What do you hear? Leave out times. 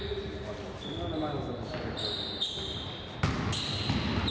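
Indoor basketball game: the ball bouncing on the wooden gym floor, sneakers squeaking in short high squeals, and players shouting, all echoing in the large hall.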